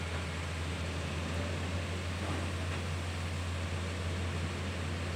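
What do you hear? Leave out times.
Komatsu PC210 LC crawler excavator's diesel engine running steadily as the machine drives off a flatbed truck, a constant low hum with no change in pitch.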